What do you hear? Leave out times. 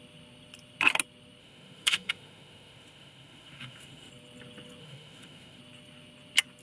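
Small metal pipe fittings clicking and clinking as they are handled and set down on a tabletop: irregular sharp clicks, some in quick clusters.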